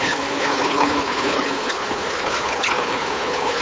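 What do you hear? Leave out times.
Tractor driving along with its engine running and a steady, dense mechanical rattle and clatter of gears and linkages.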